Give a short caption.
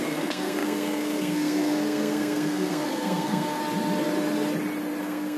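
A 1325 CNC router with a 5.5 kW spindle running without cutting: a steady motor hum with one strong steady tone over a whirring noise.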